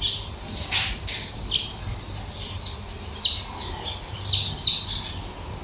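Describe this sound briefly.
Small birds chirping.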